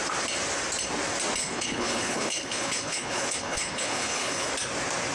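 Metal pans and utensils clanking on a stainless-steel range in a busy restaurant kitchen: an irregular run of sharp metallic knocks and clinks over the steady background noise of the kitchen.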